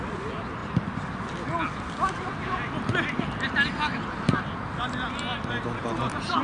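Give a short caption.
Short shouts and calls from football players across an open pitch, over steady outdoor background noise, with a few sharp knocks of the ball being kicked.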